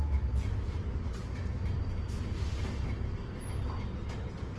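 Steady low rumble of classroom background noise, with faint scattered clicks and rustles.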